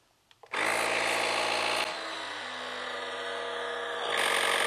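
AUXITO A501 portable tire inflator's compressor running, pumping up an e-bike tire through a Schrader valve. It starts about a second in, drops to a lower, quieter note about two seconds in, and gets louder and brighter again near the end.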